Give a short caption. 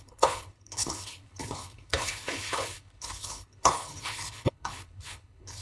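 Steel spoon stirring and scraping a coarse pickle spice mix of crushed fenugreek and mustard seeds around a stainless steel bowl.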